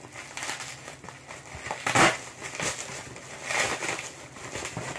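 Bubble wrap being pulled apart and unwrapped by hand. The plastic rustles in irregular handfuls, loudest about two seconds in and again near four seconds.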